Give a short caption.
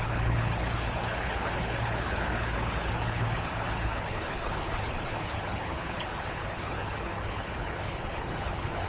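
Airbus A320's jet engines at takeoff power on a wet runway.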